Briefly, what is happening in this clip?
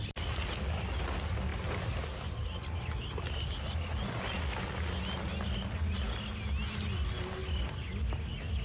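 Outdoor ambience of insects chirping and birds calling.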